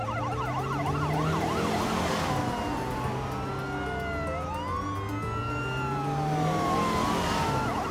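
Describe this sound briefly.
Ambulance siren switching back and forth between a slow falling wail and a fast yelp, over a vehicle engine that rises in pitch again and again as it speeds up.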